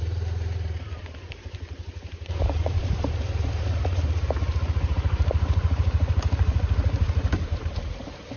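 Yamaha Aerox scooter's single-cylinder engine running: first as it rides over grass, then idling close by with an even pulsing beat, easing off near the end.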